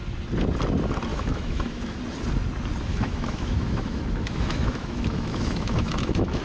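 Wind buffeting the microphone during a fast downhill mountain-bike ride, over the steady noise of tyres rolling on a dirt trail. Through it the Santa Cruz Megatower full-suspension bike rattles and clatters in many small, irregular clicks of chain and frame over rough ground.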